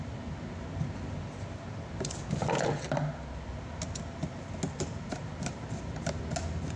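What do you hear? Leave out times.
Metal clinks, clicks and a few sharp knocks as a bare electric fan motor with its shaft and gearbox is handled and set down on a table.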